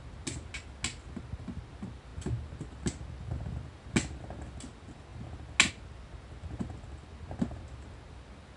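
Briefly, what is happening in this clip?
Kittens playing on a tatami mat, pawing and scrabbling at a cardboard box and a toy ball: irregular light clicks and taps over soft low thumps.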